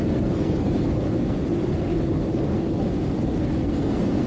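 Steady cabin noise of a jet airliner on approach, heard inside the cabin beside the wing-mounted turbofan engine: a loud, even drone of engine and rushing air, heaviest in the low range.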